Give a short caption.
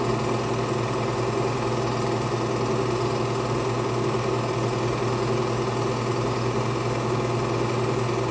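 Film projector running steadily while a silent home-movie reel plays, its motor and film transport making a constant mechanical whirr.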